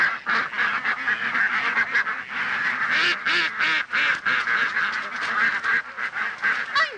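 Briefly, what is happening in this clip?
A large flock of white domestic ducks quacking together in a dense, continuous din.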